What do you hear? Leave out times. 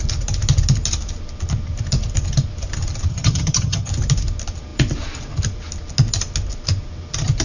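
Typing on a computer keyboard: runs of quick keystroke clicks broken by short pauses.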